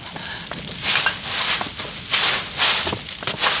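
Dry straw rustling in several bursts as a pile of it is pulled aside by hand.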